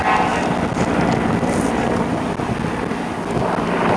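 Steady vehicle engine and road rumble, with wind buffeting the microphone.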